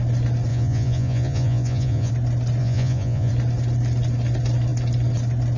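Oven running with a steady low hum, with faint crackling and bubbling from the peach cobbler baking inside.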